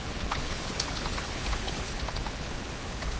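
Computer keyboard keys tapped irregularly, about a dozen light clicks, over a steady faint hiss.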